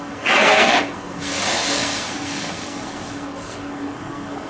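Rotary cutter blade rolling along an acrylic ruler and slicing through the basted fabric layers onto the cutting mat: a short loud rasp under a second in, then a longer, softer rasping cut lasting about two seconds, and another cut starting right at the end.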